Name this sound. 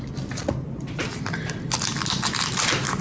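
pack wrapper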